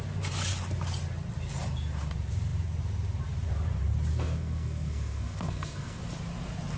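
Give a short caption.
A low, uneven rumble throughout.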